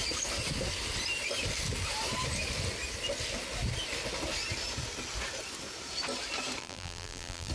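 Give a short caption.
A knife cutting a peeled vegetable by hand, with scattered small clicks and cuts, over a low, uneven rumble.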